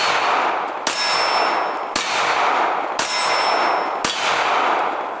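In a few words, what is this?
pistol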